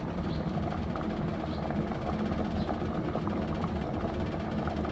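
Cubed potatoes at a rolling boil in an aluminium pot of water: a steady low bubbling rumble with many small pops.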